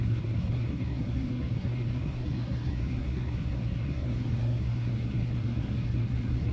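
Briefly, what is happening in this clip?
Steady cabin drone of a Boeing 777-300ER's GE90-115B engines running at low thrust, a constant low hum, heard from inside the passenger cabin.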